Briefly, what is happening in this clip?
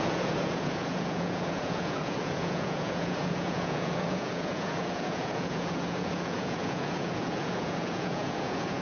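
Staten Island Ferry under way: a steady rushing wash of water and engine noise, with a faint low hum that comes and goes.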